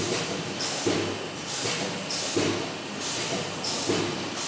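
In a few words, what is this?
machinery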